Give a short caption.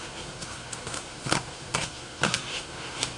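Wooden lace bobbins clicking against one another as pairs are crossed and twisted, with light rustles of thread.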